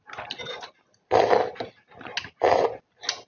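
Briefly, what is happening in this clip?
Close-miked eating sounds of beef paya with roti: wet chewing, slurping and sucking in short irregular bursts, with a metal spoon scraping against the boiled beef leg bone.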